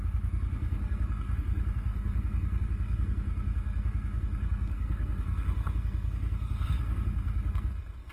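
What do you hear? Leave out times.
ATV engine idling steadily.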